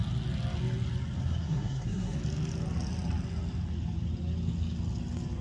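Steady low drone of off-road vehicle engines running, with faint voices in the background.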